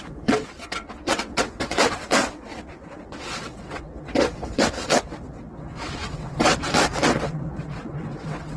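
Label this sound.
snow shovel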